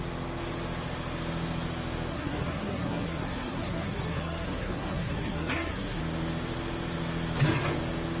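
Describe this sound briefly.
A 6x6 wrecker's engine running steadily to work the hydraulic rotator boom as it lifts and swings a rock, with a faint pulse in its note.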